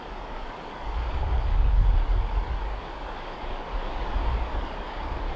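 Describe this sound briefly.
River water running over rocks and a low rock weir in small rapids, a steady rushing.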